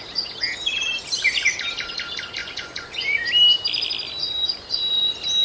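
Birds chirping and trilling: many quick, high, overlapping notes, with a held whistle-like note about four and a half to five and a half seconds in.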